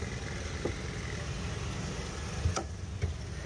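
Heavy cleaver chopping tuna on a wooden log block: a few sharp chops, the two loudest about a second apart near the end. Under them runs the steady low hum of an idling vehicle engine.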